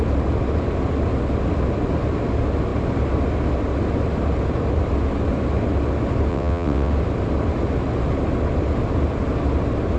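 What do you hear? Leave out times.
Steady cabin noise inside a HondaJet's cockpit in flight.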